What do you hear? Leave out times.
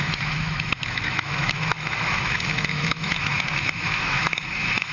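Kawasaki Ninja inline-four sport bike ridden on a wet road, heard from on the bike. The engine note rises and falls with the throttle.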